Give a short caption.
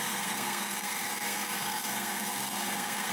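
Filament winder running: a steady motor hum with a few held tones over an even hiss, unchanging throughout.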